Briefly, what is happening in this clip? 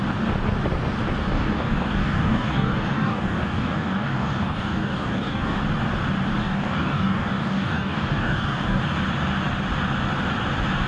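Steady rushing noise at the rocket launch pad after engine shutdown: the water deluge system spraying and the Super Heavy booster venting vapour.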